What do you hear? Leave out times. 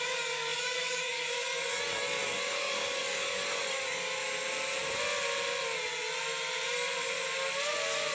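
Racing quadcopter's electric motors and propellers whining, heard from a camera on the drone itself, the pitch rising and falling with the throttle.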